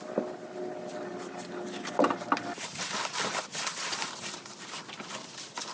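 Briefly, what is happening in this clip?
Silk pongee kimono fabric and facing pieces rustling and crinkling as they are handled and matched up.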